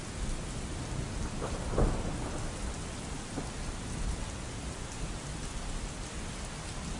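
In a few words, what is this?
rain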